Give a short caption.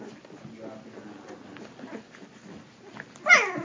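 Eleven-day-old Samoyed puppies whimpering.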